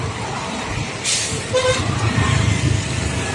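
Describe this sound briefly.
Road traffic passing close: motor vehicles, a minibus and a truck among them, running by with a steady engine rumble.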